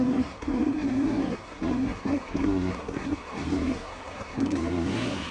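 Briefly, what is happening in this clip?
2022 GASGAS EC250 two-stroke dirt bike engine revving in short, rapid blips and bursts while the bike crawls over rocks.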